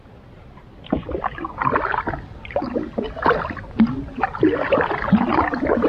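Kayak paddling close to the water: quiet for about a second, then a busy, irregular run of splashes, drips and water slapping as the paddle blades dip and the hull moves.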